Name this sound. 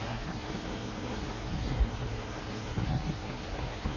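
ocean waves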